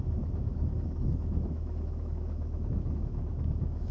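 A boat's engine running steadily, a low even drone.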